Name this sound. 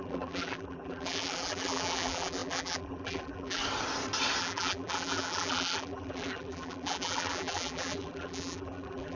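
airbrush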